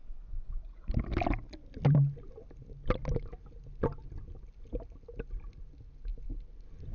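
Water splashing and sloshing in irregular surges, with sharp knocks scattered through.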